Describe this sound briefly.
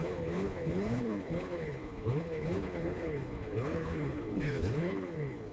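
Ski-Doo snowmobile engine running at a steady speed.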